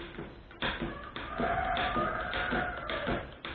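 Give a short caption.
Hand tools working on the tractor's metal front end.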